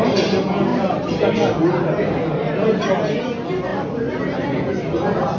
Soundscapes > Indoors
Genova Restaurant
The chaos in an italian restaurant, at prime time. Talking, guests ordering foot, new guests are arriving. "Buon giorno"